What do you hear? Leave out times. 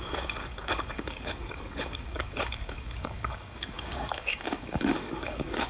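Close-miked chewing and crunching of a raw salad of lettuce, red cabbage and shredded carrot, a steady run of wet crunches. A few sharp, louder clicks stand out.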